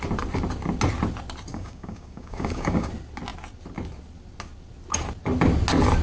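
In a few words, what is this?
spoon stirring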